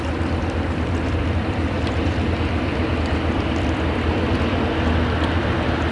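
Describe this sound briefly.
Diesel engine of a vessel on the Rhine running steadily: a continuous low drone with a deep hum and a few steady tones over a rushing wash.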